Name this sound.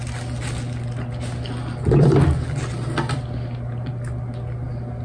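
handling noise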